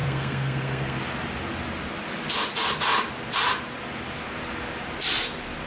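Compressed-air paint spray gun hissing in short trigger pulls as paint is laid on: four quick blasts a little over two seconds in, then one more about four and a half seconds in, over a steady hum.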